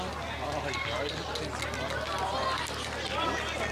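Indistinct chatter of several spectators talking at once, over a steady low hum.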